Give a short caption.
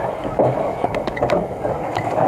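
Spider spinning amusement ride in motion, heard from on board: irregular knocks and clanks from the ride car over a steady running noise, with voices throughout.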